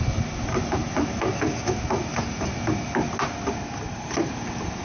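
A child's running footsteps on wooden deck boards: a quick run of sharp knocks, about four a second, that stops past four seconds in.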